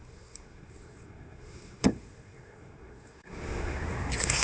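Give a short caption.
Kitchen knife cutting and scraping a red onion on a wooden log-slice board, with small knocks and rustling of onion skin. After a short near-silent pause and a brief rustling stretch.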